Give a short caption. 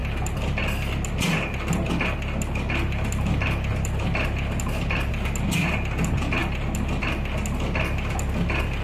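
12 hp Hercules single-cylinder hit-and-miss stationary engine running, with sharp, irregularly spaced exhaust pops and metallic clatter over a steady low hum.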